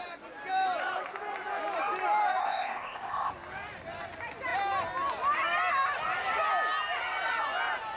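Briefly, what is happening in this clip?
Indistinct voices of spectators talking and calling out, several at once, with no clear words.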